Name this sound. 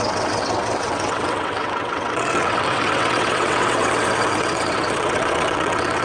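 tractor engine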